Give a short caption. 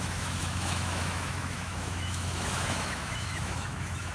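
Small waves lapping on a sandy beach, with wind buffeting the microphone and a steady low hum underneath.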